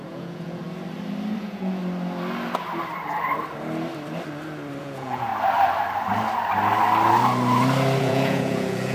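Car driven hard on a special stage, its engine revving up and dropping back several times through gear changes, with tyres squealing through a turn from about halfway to near the end, the loudest part.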